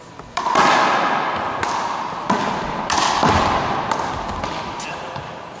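Handball rally in one-wall big ball: a hollow rubber ball is slapped by hand and smacks off the wall and hardwood floor about eight times in quick, uneven succession, echoing in the gym. The smacks stop about five seconds in.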